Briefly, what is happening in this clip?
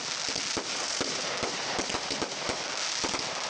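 Fireworks display firing continuously: a dense, unbroken stream of pops, bangs and crackling from shots launched in quick succession.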